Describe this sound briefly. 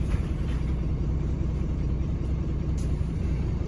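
Iveco Tector six-cylinder diesel of a Heuliez GX117 L city bus, heard from inside the cabin. It runs low and steady.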